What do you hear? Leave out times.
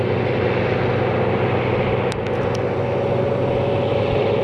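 Two HŽ series 2062 diesel locomotives (EMD G26CW, two-stroke V16) hauling a heavy freight train uphill, their engines working hard with a steady drone.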